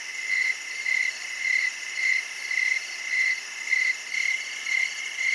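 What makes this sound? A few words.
insects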